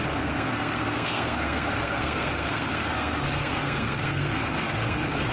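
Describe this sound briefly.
Mahindra Arjun tractor's diesel engine running steadily as its rear backhoe digs. A few sharp clanks sound over it.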